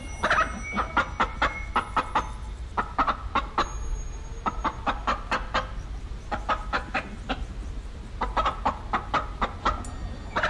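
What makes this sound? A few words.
chicken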